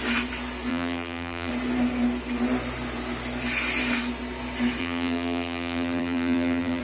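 CNC router spindle running an end mill through a laminated wooden casting pattern: a steady machine hum and hiss, with louder bursts of cutting noise about half a second and three and a half seconds in as the bit bites into the wood. The sound cuts out briefly near the end.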